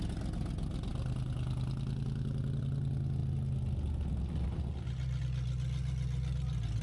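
Classic cars' V8 engines rumbling at low speed as they drive out slowly, the deep engine note shifting in pitch a few times.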